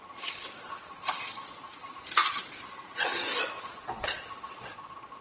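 Irregular light metallic taps and clinks of a hammer on a thin punch, driving a dowel pin into the selector shaft of a GM 5L40E automatic transmission. There are about six, the sharpest a little before the midpoint, with one longer scraping sound just after it.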